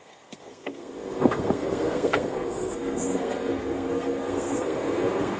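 The converted VW Beetle's DC electric drive motor humming steadily as the car reverses, with a few sharp clicks and knocks from the car. The sound begins about half a second in.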